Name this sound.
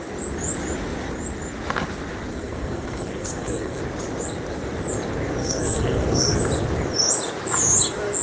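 bird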